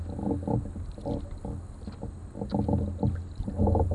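Canoe paddles dipping and pulling through river water, with irregular splashes and water gurgling along the hull, over a low rumble of wind on the microphone.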